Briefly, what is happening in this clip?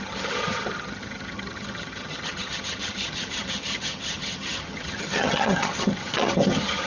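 Tissue and brush rubbing on watercolour paper. There is a rubbing noise early on.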